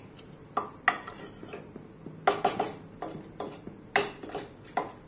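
A spatula stirring rice and chicken in watery broth inside a pressure cooker, knocking and scraping against the pot in a dozen or so irregular clicks.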